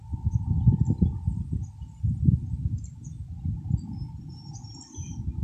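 Wind buffeting the phone's microphone in an irregular low rumble, over a faint steady hum from the field. A few brief, faint high bird chirps come near the end.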